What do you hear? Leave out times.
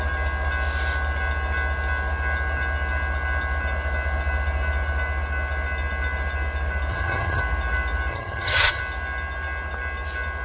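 Grade-crossing warning bell ringing steadily while a slow freight train of autorack cars rolls through the crossing with a low rumble.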